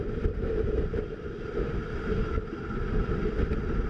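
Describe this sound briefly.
Black Hawk helicopter hovering close overhead: steady rotor and turbine noise, with rotor-wash wind battering the microphone.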